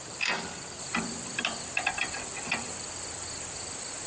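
Sharp metal clinks from the steel parking-stand leg and pin of a tractor's front-end loader being set by hand: about six clinks with a short ring, the first the loudest, over a steady high insect drone.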